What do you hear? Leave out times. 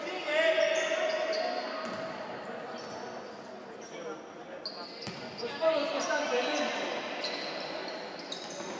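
Basketball game in a large echoing hall: the ball bouncing on the wooden court in short knocks, under a steady mix of shouting voices from players and spectators.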